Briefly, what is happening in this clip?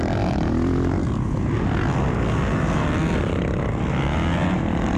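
Dirt bike engine under hard riding, revving up and down again and again as the throttle opens and closes.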